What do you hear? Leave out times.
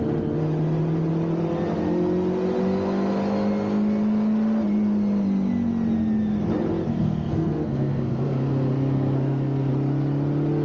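Historic Ford Anglia 1200 race car's four-cylinder engine running hard under load. Its pitch climbs steadily.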